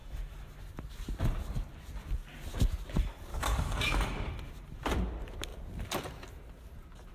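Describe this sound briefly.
Hurried footsteps and a string of heavy thumps.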